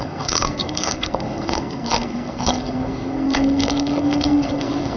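Close-up crunching as steamed swimming-crab shell and legs are bitten and cracked between the teeth: about ten sharp, irregular cracks, loudest about half a second in and again around the middle, with chewing between them.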